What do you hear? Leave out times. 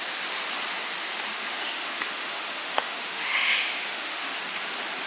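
Steady rush of a creek flowing.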